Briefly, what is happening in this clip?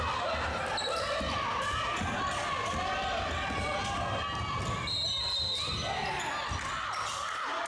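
Basketball bouncing on a hardwood gym floor during live play, mixed with players' and spectators' shouts, all echoing in the gym.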